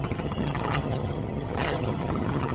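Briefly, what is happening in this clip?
Fireworks display going off continuously with a dense rumble of bursts.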